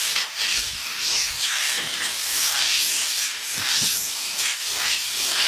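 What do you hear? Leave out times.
Compressed-air blow gun at about 125 psi hissing loudly as it blasts sanding dust off a motorcycle wheel.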